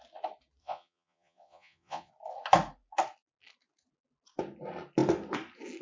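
Gloved hands handling a ring light's plastic mounting bracket and a gooseneck holder arm: glove creaks and small clicks, a sharp knock almost three seconds in, then a denser stretch of rubbing and knocking near the end.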